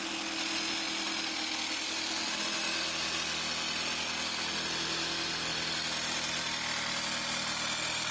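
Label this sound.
jigsaw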